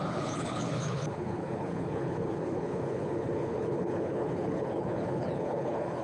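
Steady low rumble of airliner jet engines on the airfield, with faint bird chirps over it. About a second in, the higher hiss and chirps cut off abruptly and the rumble carries on.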